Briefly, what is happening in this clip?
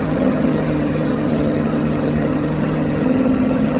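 Detroit Diesel 12V149 turbocharged two-stroke V12 marine diesel running steadily on a test stand.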